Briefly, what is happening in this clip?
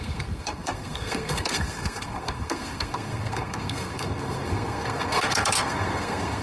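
Light metal ticks and clicks of a steel combination wrench worked on the serpentine belt tensioner bolt.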